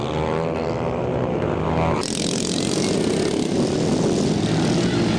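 Several dirt-bike engines revving hard and rising in pitch as the pack launches off the start. About two seconds in, a sudden cut to a pack of motor scooters running flat out on a loose dirt track.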